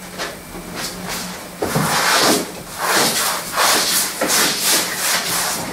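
Pasted lining paper rustling as it is unfolded and a paper-hanging brush swishing across it, smoothing the sheet onto the wall. Soft at first, then a run of short brushing strokes from about one and a half seconds in.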